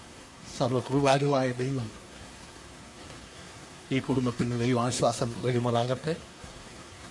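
A man's voice in two long phrases, one starting about half a second in and one about four seconds in, over a steady hiss.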